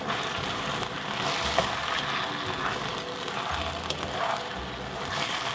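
Stir-fried beef, vegetables and sauce sizzling in a wok as egg noodles are stirred through with a wooden spatula. A few light taps of the spatula can be heard.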